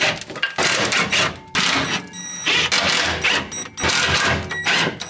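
Cordless ratchet running in short repeated bursts, loosening a bolt on the transmission support so the gearbox can be lowered.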